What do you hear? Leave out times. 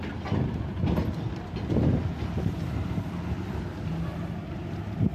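Diesel engine of a TSRTC Super Luxury bus running as the bus turns and pulls away: a steady low drone with irregular rattles and knocks over it, and one sharper knock late on.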